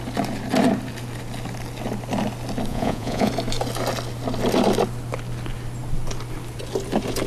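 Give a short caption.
Gravel crunching in irregular short bursts, over a steady low hum.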